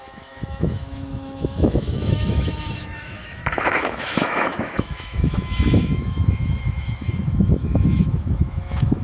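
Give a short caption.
Carbon-Z Scimitar RC flying wing's electric motor and propeller whining overhead, its pitch rising and falling as it makes passes and changes throttle. Low rumbling gusts of wind buffet the microphone again and again.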